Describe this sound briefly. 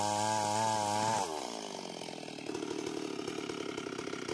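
Stihl MS 382 two-stroke chainsaw running at high revs while cutting into a felled sengon log. Its pitch dips and recovers several times.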